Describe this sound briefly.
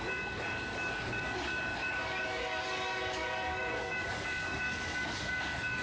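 Freight train of tank cars rolling past a grade crossing, with wheels rumbling and clattering on the rails.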